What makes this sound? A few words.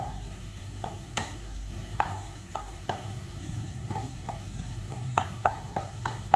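spatula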